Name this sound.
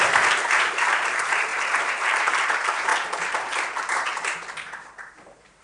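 applause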